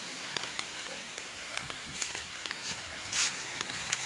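Handling noise and clothing rustle on a phone's microphone as it is moved against a jacket, a steady rough hiss broken by scattered light clicks.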